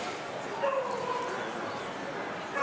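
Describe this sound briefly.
A dog gives a few short barks and yelps.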